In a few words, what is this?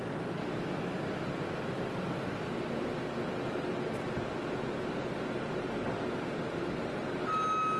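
skid steer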